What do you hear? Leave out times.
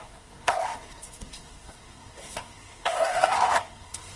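A homemade 95 cm cat exercise wheel rolling in short spurts as a cat steps in it, with a rubbing rolling noise that starts and stops.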